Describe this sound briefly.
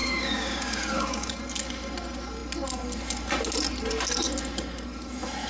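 Light metallic clicks and taps as a pocket clip and its small T6 Torx screws are fitted to a folding knife's handle with a precision screwdriver.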